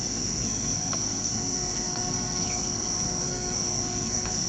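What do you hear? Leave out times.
Steady, high-pitched insect chorus.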